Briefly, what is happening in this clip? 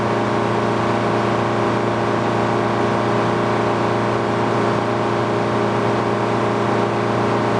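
Engine driving an antique circle sawmill, running steadily with the large circular saw blade spinning free, not in the cut. A steady hum that does not change.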